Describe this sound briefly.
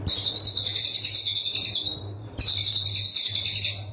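Caged cililin coklat singing its tight rapid-fire bursts ('tembakan rapat').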